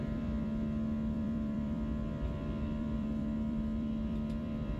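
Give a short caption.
Airbus A320 turbofan engines heard from inside the cabin during the climb after takeoff.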